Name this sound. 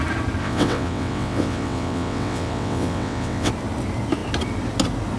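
barbecue tongs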